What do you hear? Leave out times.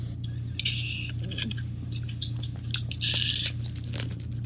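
Close-up chewing and mouth sounds: irregular wet clicks and short smacks, over a steady low hum.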